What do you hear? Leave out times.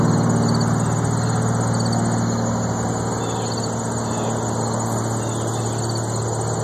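Insect chorus chirping steadily: a high continuous trill and a slower, evenly repeating chirp.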